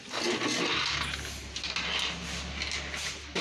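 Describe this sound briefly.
Clicks, knocks and rattles of plastic printer casing and parts being handled.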